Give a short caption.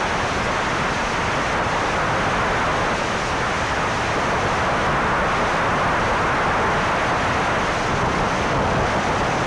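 Steady rushing road and wind noise from a vehicle driving along an asphalt highway, with no distinct engine note.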